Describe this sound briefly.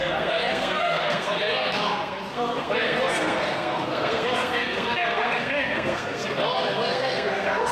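Indistinct chatter of several voices, echoing in a large sports hall, with a few sharp knocks.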